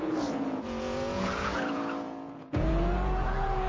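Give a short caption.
V8 muscle car engine, a Plymouth Road Runner, revving hard and accelerating again and again, with tyres squealing and skidding. The pitch rises and falls with each gear and throttle change, and the sound cuts off abruptly several times.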